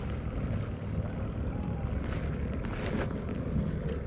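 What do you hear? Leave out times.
Steady high-pitched insect drone of a dusk chorus, over a low rumble of wind and handling on the microphone, with a few faint clicks.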